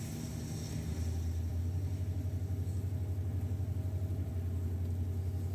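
Car engine and tyres heard from inside the cabin as a low steady drone, growing louder about a second in.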